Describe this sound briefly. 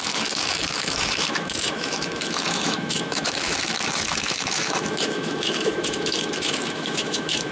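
Plastic crinkling, with many light clicks and taps, as small plastic items and their packaging are handled.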